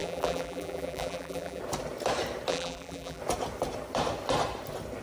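Plastic spatula knocking and scraping against a nonstick frying pan while stirring chicken and carrots, in about ten sharp, irregular taps.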